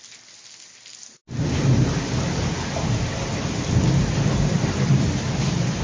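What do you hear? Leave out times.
Light rain falling, a soft steady hiss.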